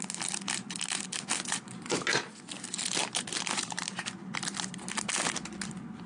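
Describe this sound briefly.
Foil wrapper of a Panini Adrenalyn XL trading-card booster pack being crinkled and torn open by hand, in several short spells of crackling.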